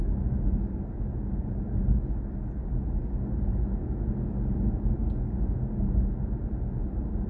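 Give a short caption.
Steady low road and tyre rumble inside the cabin of a BMW i4 M50, a fully electric car, cruising at a constant speed.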